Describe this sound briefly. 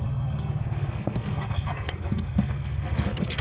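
Box turtle shells knocking and scraping against each other and the plastic tub as a hand lifts one of the turtles, a scatter of sharp clicks over a steady low hum.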